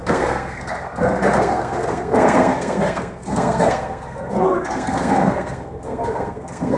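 Several people's voices talking over one another, not picked out as clear words, over a steady low hum.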